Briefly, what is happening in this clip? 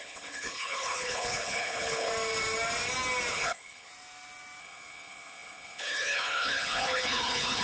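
Handheld electric power tool trimming a plywood engine bed.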